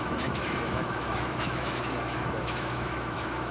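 1925 Baldwin 2-8-0 steam locomotive standing still, giving off a steady hiss of steam over a low, even hum.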